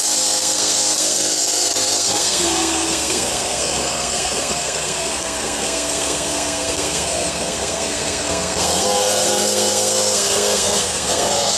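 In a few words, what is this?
brush cutter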